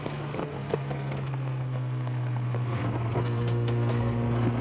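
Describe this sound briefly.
Citroën Saxo VTS's 1.6-litre four-cylinder engine heard from inside the cabin at track speed.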